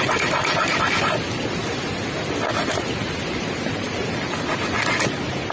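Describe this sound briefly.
Large knife cutting through an eel on a wooden plank.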